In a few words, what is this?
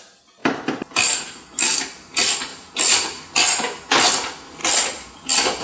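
socket ratchet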